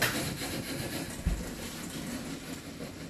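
Small LEGO-built robot running, its electric motors and gears giving a steady mechanical whir, with a single low thump a little under one and a half seconds in.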